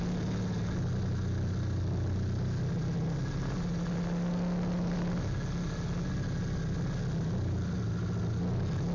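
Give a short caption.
Motorcycle engine running at low speed, its pitch rising and falling as the rider opens and closes the throttle.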